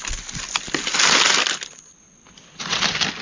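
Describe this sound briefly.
Dry fallen leaves crackling and rustling in irregular bursts as leaf litter and undergrowth are pushed aside by hand, with a few sharp snaps mixed in.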